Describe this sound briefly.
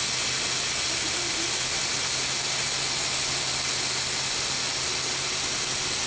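Lego Technic electric motors and gear train running continuously, a steady whirring hiss over a low hum, as the mechanism moves the model cars mounted on top.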